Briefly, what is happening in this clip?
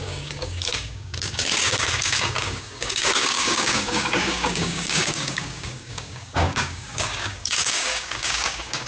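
Clear plastic protective film crinkling and crackling as it is handled on a car amplifier's casing, in bursts of rapid crackles.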